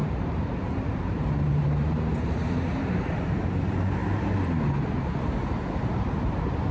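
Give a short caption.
Steady outdoor traffic rumble.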